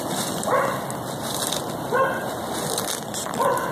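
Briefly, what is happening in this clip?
African spurred (sulcata) tortoise biting and tearing off leafy weeds with crisp crunching snaps.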